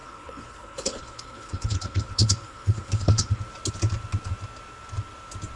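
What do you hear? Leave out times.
Typing on a computer keyboard off camera.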